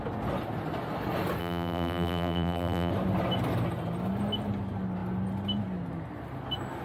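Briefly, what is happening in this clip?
Double-decker bus engine driving, its note rising and dropping back several times as it gathers speed and changes gear.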